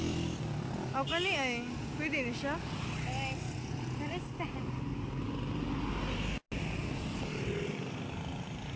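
Road traffic passing close by: motorcycles and cars driving past, with the engine sound strongest at the start, and voices in the background. The sound cuts out for an instant a little past the middle.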